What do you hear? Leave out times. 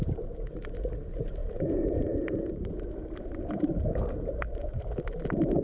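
Muffled underwater rumble and sloshing of water moving past a camera held under the surface, with uneven surges.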